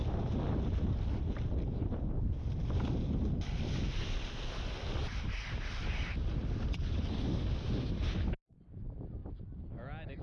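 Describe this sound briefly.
Strong wind buffeting the microphone of a body-worn action camera: a loud, steady rush.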